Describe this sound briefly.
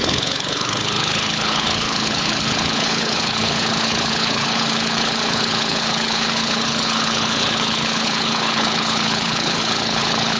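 Push lawn mower's small Briggs & Stratton engine running steadily at a constant speed.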